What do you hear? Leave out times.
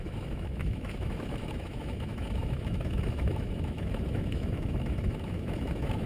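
Mountain bike descending a gravelly dirt trail: tyres rolling and rattling over loose stones with wind on the microphone, growing louder as it picks up speed.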